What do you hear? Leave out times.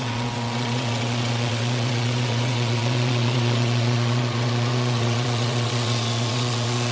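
S. Howe 74 grinder-granulator running steadily with a strong low electric-motor hum and a whirring hiss over it.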